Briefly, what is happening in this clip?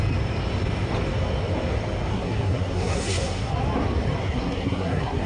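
Passenger train coaches rolling slowly out of a station, heard from an open coach doorway: a steady low rumble of wheels on track.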